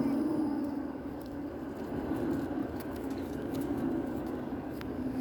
Sound effects > Vehicles
A tram is passing by and slowing down. There are also footsteps of a person walking that can be heard. Recorded on a Samsung phone.
city-center, public-transport, tram